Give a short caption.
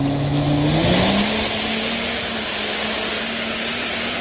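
Cummins turbo-diesel Ram pickup engine running hard at full throttle under load, in three cut-together runs. The engine pitch climbs after the first cut and again steadily through the last run.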